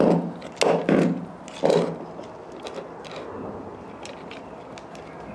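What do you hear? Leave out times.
A series of wooden knocks and clunks.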